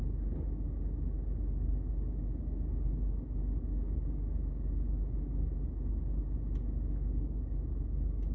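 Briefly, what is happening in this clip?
Rear-loader garbage truck's diesel engine idling, a steady low rumble.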